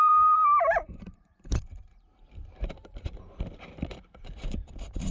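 A male coyote caught in a foothold trap gives one howl: it rises quickly, holds a steady high pitch for about a second, then falls and breaks off. Faint scattered clicks and rustling follow.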